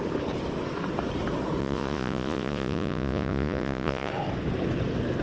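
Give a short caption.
Wind blowing across the microphone over waves washing against a sandstone rock ledge.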